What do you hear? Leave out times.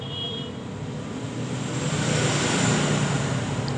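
Road traffic.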